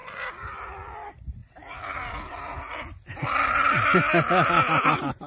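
A man's wordless yells and grunts, in three stretches, the last and loudest wavering up and down in pitch.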